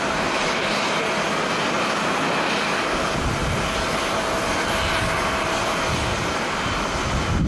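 Jet airliner engines heard from afar, a steady roar with a faint whine. About seven and a half seconds in, a loud, uneven low rumble sets in.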